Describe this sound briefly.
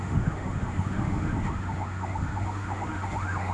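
Komatsu PC200 hydraulic excavator's diesel engine running steadily while its bucket scrapes and knocks against broken asphalt chunks, with repeated clanks and thuds.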